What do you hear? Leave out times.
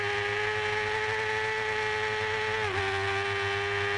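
Honda supersport race motorcycle engine at high revs, heard from on board the bike.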